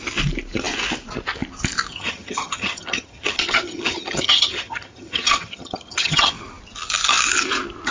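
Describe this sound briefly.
Two people biting into and chewing crisp unripe green plums close to the microphone: irregular sharp crunches of the firm fruit being bitten, with chewing between them.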